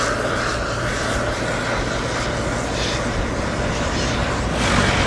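Steady road and wind noise from a vehicle travelling along an asphalt road beside a rolling longboard, with a low steady hum underneath and a louder gust about four and a half seconds in.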